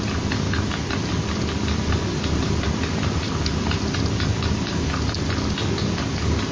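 Kitten sucking on a shaggy bath rug as if nursing: faint, rhythmic little clicks, about three a second.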